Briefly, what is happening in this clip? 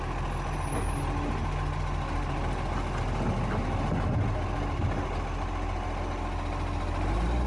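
Side-loader garbage truck's diesel engine running, with its hydraulic arm lifting and tipping a wheelie bin into the hopper.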